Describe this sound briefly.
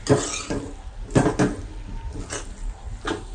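Metal spatula stirring a thick sago-and-potato mixture in a metal kadhai.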